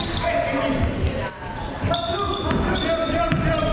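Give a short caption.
Basketball being dribbled on a gym floor, with short high sneaker squeaks and players' voices, echoing in a large gym.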